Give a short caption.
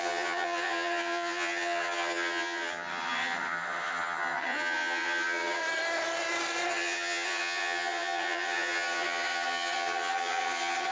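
Nitro Star F4.6 two-stroke glow engine of a 1/8-scale HPI Nitro Trophy 4.6 truggy running at high revs as the car is driven hard, the throttle eased and reopened so the pitch dips and climbs again.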